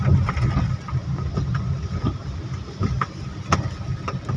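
Inside a car driving slowly through rain: a steady low engine and road rumble, with scattered light ticks of raindrops hitting the windscreen.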